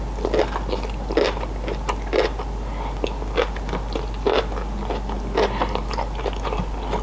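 Close-miked chewing of a mouthful of sushi roll: short, irregular smacks and crunches about once a second.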